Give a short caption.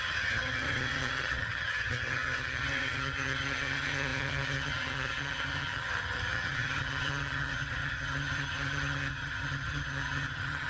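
A 1981 Arctic Cat El Tigre 6000's 500cc two-stroke engine running hard under racing throttle, with a steady rush of wind over the microphone.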